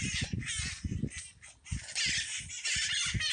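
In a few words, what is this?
bird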